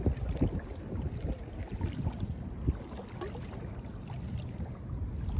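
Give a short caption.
Small lake waves lapping onto a sandy beach.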